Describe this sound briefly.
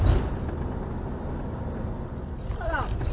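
Motorhome driving along a road, heard from inside the cab.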